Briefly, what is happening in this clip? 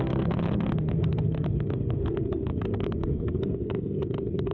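Racing motorcycles in a short-track flat-track race, engines running hard.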